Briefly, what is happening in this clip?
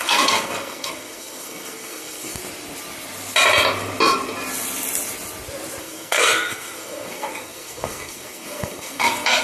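Metal kitchenware clattering: a string of separate clinks and knocks of steel pots and utensils, with one sharp clank.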